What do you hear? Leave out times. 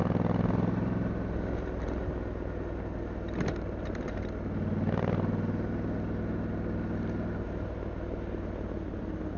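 Honda Africa Twin 1100 DCT's parallel-twin engine on its stock exhaust, heard from the rider's seat.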